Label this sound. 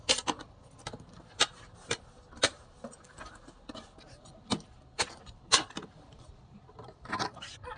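sugarcane cutting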